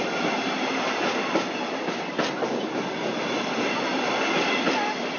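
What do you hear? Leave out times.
Double-deck regional passenger train passing close by at low speed.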